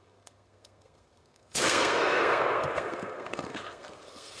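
A single shotgun shot about one and a half seconds in, its echo rolling away through the woods and fading over the next two seconds.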